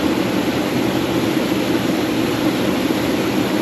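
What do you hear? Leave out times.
Mountain stream water rushing steadily over rocks, a constant, unbroken flow sound, with a few faint ticks now and then.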